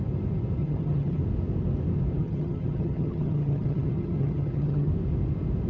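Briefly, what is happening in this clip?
Steady cabin noise inside a Boeing 717-200 climbing out after takeoff: the drone of its two tail-mounted Rolls-Royce BR715 turbofans and rushing air, with a few faint steady whine tones over it.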